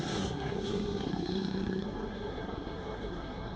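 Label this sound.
truck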